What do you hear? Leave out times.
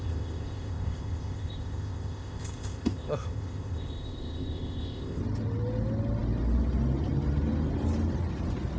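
Steady low rumble of engines and tyres in slow, heavy road traffic, with a cargo truck close by.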